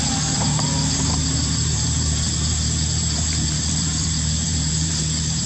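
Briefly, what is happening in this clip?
Steady high-pitched insect chorus.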